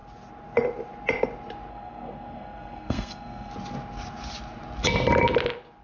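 Sharp metal clinks and knocks with a ringing tail, as steel tools strike the wheel hub while the worn-out rear wheel bearing is worked loose. There are two strikes about half a second in, a faint ring lingering through the middle, and a quick cluster of strikes near the end.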